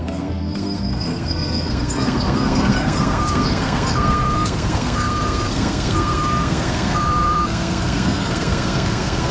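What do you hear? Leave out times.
Heavy diesel equipment running.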